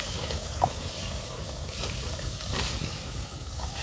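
Chicken sizzling in a clay pot over a wood fire, with a few light clicks of a wooden spoon stirring against the pot.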